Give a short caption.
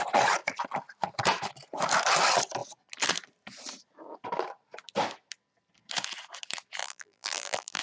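Wrapped trading-card packs being handled and torn open: the plastic wrappers crinkle and crackle in irregular bursts.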